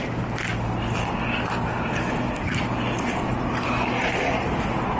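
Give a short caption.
Footsteps walking at an even pace on a paved path, over a steady low hum.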